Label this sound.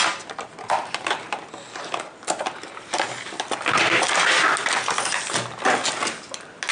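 toy packaging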